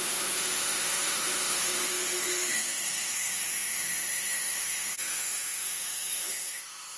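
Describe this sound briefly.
Corded angle grinder with a cutting disc spinning up and cutting through square steel tubing, a loud steady hiss over a motor hum.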